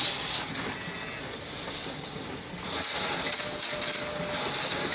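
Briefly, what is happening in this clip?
Ricoh copier's finisher running, feeding and ejecting paper with rapid clicking and rustling over a steady mechanical hiss.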